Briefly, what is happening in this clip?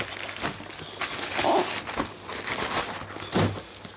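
Plastic courier bag being crinkled and torn off a cardboard package by hand, with irregular rustling throughout. A few thumps come as the box is handled.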